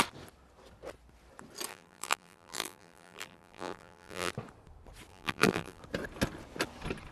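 A cordless drill-driver runs briefly, fastening a mounting bracket onto an awning case. Scattered light clicks and metallic clinks of parts and tools being handled follow.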